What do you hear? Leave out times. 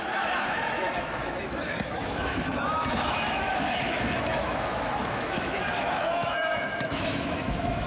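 Dodgeballs thudding and bouncing on a hard gym floor several times, under players' shouts and calls in a large, echoing gym.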